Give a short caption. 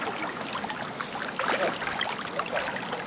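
Water splashing and trickling as a crowd of rainbow trout churn the surface of a pond.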